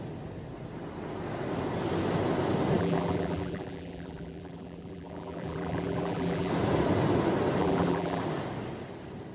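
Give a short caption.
Small waves breaking and washing up a pebbly beach.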